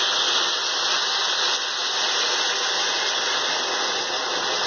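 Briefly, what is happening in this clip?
Plastic spoon stirring and scraping rice as it fries in oil in a metal pot.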